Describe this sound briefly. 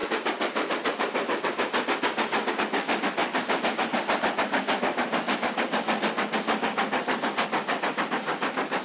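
Steam train passing.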